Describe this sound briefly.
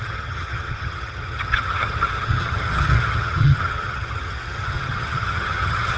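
Whitewater rapids rushing and churning around a kayak running the drops, getting louder as it goes deeper into the rapid.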